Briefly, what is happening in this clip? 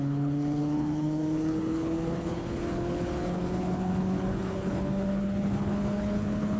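Tuned turbocharged Ford Fiesta ST engine heard from inside the cabin under hard acceleration.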